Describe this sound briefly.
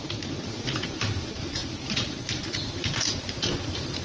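Computer keyboard and mouse clicking: scattered, irregular clicks as a few keys are typed.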